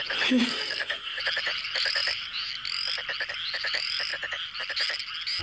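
Night chorus of frogs calling over and over, steady throughout. A short low sound comes a little under half a second in, the loudest moment.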